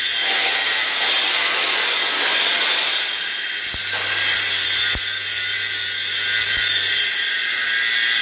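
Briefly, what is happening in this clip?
Electric arc welding with a stick electrode on a steel loader frame.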